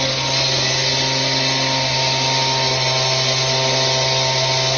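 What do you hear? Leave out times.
Power tools running loudly and steadily, a constant motor hum and hiss that holds without a break.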